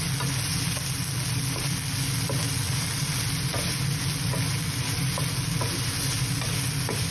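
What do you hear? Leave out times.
Chicken, onion and green bell pepper strips sizzling in a nonstick frying pan, stirred with a wooden spatula that scrapes and taps the pan in many small ticks, over a steady low hum.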